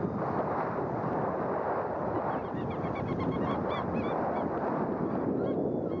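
Many birds calling, short repeated rising-and-falling cries overlapping in a chorus that sets in about two and a half seconds in, over a loud steady rushing noise.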